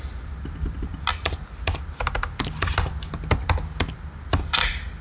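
Typing on a computer keyboard: a run of irregular key clicks as a form field name is typed in.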